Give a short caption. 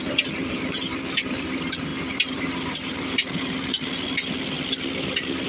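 New Holland tractor's diesel engine running steadily under load, belt-driving a bore-well water pump.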